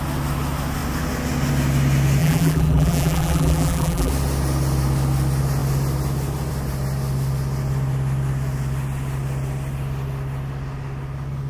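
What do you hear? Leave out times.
Truck engine of a plough truck out on an ice rink, running steadily at low revs with a hiss.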